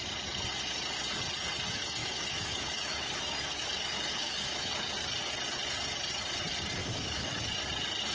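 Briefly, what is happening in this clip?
Excavator-mounted PD-90 rock drill hammering its rod into rock, a dense, fast, steady percussive rattle over the running diesel engine of the carrier excavator.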